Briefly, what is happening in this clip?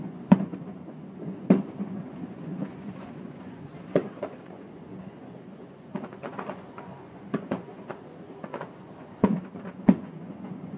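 Aerial fireworks shells bursting.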